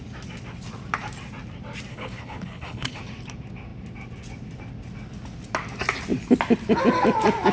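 Large black dog panting, with an even rhythm of about four breaths a second that gets louder about five and a half seconds in.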